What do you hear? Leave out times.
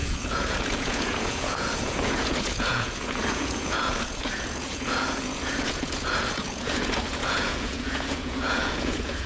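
Mountain bike ridden along a dirt trail: tyres rumbling over the ground and wind on the microphone.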